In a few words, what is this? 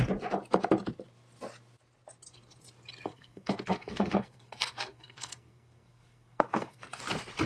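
metal scraping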